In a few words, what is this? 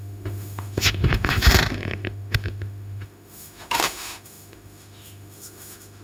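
handling noise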